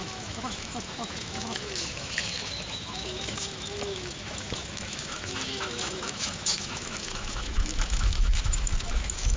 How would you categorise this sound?
Soundscapes > Nature